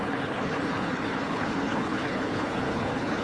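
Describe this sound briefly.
Caterpillar 6015B hydraulic mining excavator running: a steady heavy diesel engine noise as it swings and dumps a bucket of sand into a haul truck.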